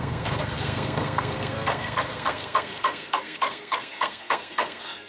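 Meat cleaver chopping crispy pork belly on a thick wooden chopping block: quick, even strokes about three to four a second, each with a short metallic ring. The chopping starts after a second or so of street background, pauses briefly about four and a half seconds in, then picks up again.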